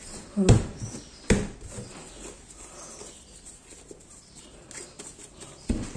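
Bread dough being rounded into balls by hand on a stainless steel counter: soft rubbing and patting, with dull thumps as the dough is pressed down onto the metal, two close together near the start and one near the end.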